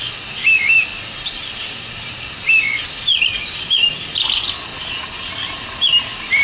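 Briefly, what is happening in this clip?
Small birds chirping in quick high clusters again and again.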